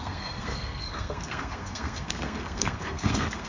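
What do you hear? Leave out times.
German shepherds playing at close range: irregular clicks and scuffles of claws and paws on wet concrete, with the rustle of a chewed-up toy.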